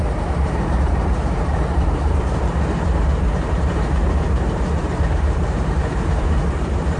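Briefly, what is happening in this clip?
GE diesel-electric locomotives (Dash 9-44CW and ES44DC) idling with a steady, deep rumble.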